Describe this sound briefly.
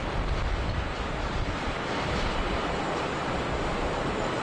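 Jet aircraft engine noise at an airport apron, a steady roar.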